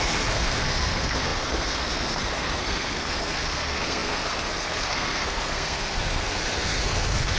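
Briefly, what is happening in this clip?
Small shallow brook flowing and babbling over stones in a steady, continuous rush of water.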